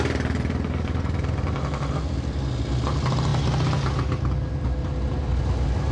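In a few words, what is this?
motorcycle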